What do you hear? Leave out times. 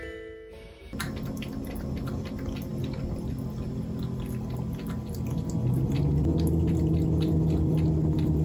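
Ragdoll cat lapping water from a ceramic bowl.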